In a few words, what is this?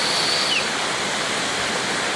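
waves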